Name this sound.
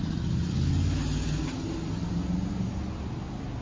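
vehicle engine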